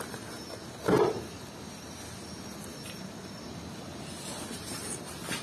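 One sharp knock about a second in, as of a hard object set down on a workbench, with a few faint clicks and handling noises around it.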